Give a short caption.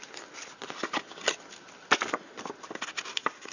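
Cardstock being handled on a cutting mat, with double-sided adhesive tape strips peeled and pressed onto a card: irregular rustles, taps and sharp clicks of paper and tape.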